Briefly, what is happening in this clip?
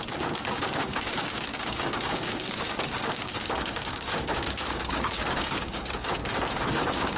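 Rain on a car's windshield and body.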